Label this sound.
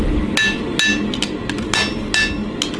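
hammer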